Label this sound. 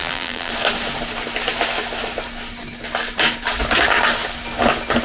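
cereal flakes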